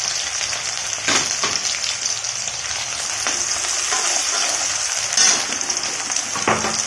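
Chopped onions sizzling in hot mustard oil in a kadhai, stirred with a metal ladle: a steady frying hiss with a few sharp clacks of the ladle against the pan, the loudest about five and a half seconds in.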